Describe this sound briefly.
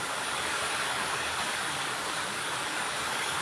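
Steady heavy rain, an even hiss of downpour.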